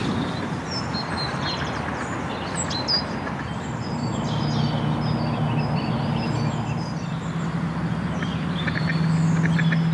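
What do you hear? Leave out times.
Birds chirping and calling.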